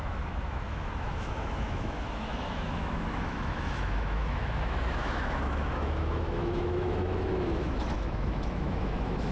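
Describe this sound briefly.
City buses in traffic.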